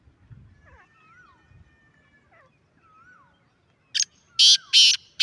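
Black francolin (black partridge) giving its loud, grating call of five harsh notes in quick succession, starting about four seconds in. Before that, faint thin whistles of small birds can be heard.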